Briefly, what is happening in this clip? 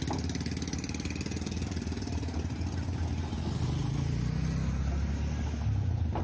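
Motorcycle and car engines running as vehicles drive off a river ferry.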